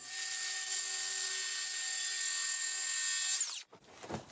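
Power circular saw cutting across a timber rafter at a 5-degree angle. The saw starts abruptly and runs steadily through the wood for about three and a half seconds, then the motor winds down with a falling whine, followed by a few light knocks.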